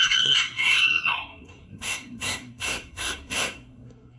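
A rooster crows once, loud and high, with a falling end, in the first second and a half. Then five short rasping strokes come evenly, about two and a half a second, as a screw is worked into the wooden latch of the coop.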